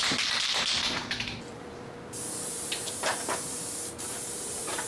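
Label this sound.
spray gun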